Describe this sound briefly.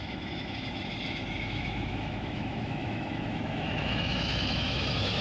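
Class 47 diesel locomotive 47739 with its Sulzer V12 engine.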